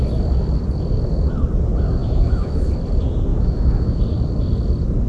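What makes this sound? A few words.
insect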